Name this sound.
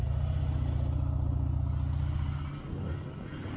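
motorcycle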